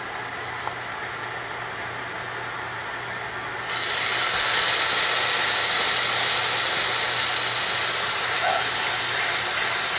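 Chopped cilantro sizzling as it fries in oil in a nonstick pan. The steady hiss jumps suddenly louder and brighter about three and a half seconds in.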